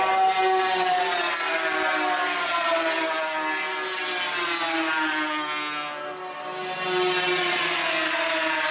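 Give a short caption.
Several vintage two-stroke racing snowmobiles running hard around an ice oval, their engine pitch rising and falling as they go round.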